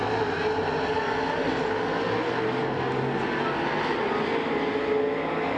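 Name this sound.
race car engine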